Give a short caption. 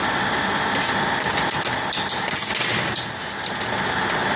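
Thin laser-cut wooden pieces clicking and rattling as they are pushed out of a cut grid and lifted off the cutter's metal bed.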